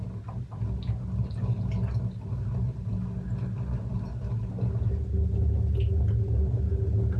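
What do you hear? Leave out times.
A steady low rumble with a faint hum running through it, and a few faint, light clicks scattered over it.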